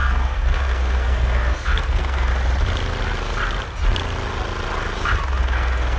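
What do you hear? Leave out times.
Car-audio subwoofers playing loud, deep bass notes, heard from outside the vehicle.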